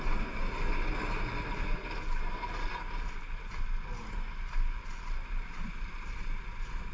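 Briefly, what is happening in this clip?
Tractor engine running steadily.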